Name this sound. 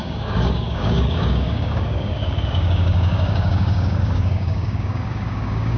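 truck engine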